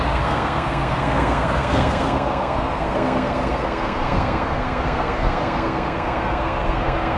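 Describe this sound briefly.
Airbus A380 jet engines rumbling as the airliner climbs away after takeoff.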